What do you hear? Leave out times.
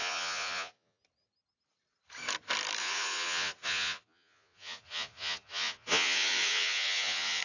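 Cordless drill driving long wood screws into wooden 2x10 framing boards.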